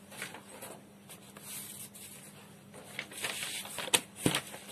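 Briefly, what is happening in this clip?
Sheets of paper rustling and crackling as they are handled and changed over.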